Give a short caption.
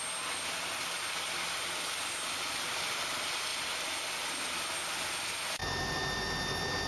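Helicopter running, a steady, even rushing noise from its turbines and rotor.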